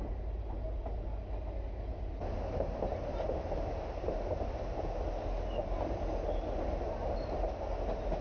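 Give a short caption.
Durango & Silverton narrow-gauge passenger train running on the track, a steady rumble of wheels and cars heard from aboard.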